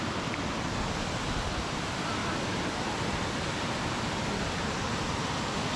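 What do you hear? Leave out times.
Waterfall's water crashing down, a steady, even rush.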